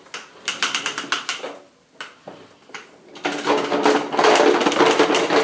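Small red toy wagon with wooden slat sides rolling over a tile floor, its wheels and body rattling in quick clicks. The rattle comes in two spells: a shorter one at first, then, after a lull, a longer, louder one from about three and a half seconds in.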